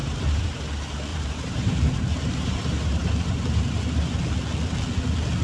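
Inside a car driving through torrential rain: steady engine and tyre rumble on the wet road, with rain hissing on the roof and windscreen.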